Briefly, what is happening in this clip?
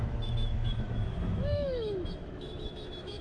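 50cc two-stroke scooters riding along a street, engines running under wind and road noise.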